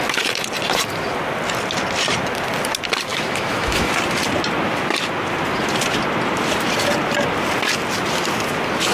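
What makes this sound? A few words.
firewood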